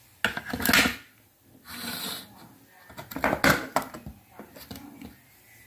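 Hard plastic clicks and knocks as a lithium-ion cell is fitted into a small portable fan's battery compartment and the housing is closed: two clusters of clacks about three seconds apart, with a short scrape between them and a few lighter ticks after.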